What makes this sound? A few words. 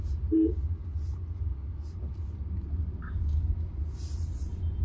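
car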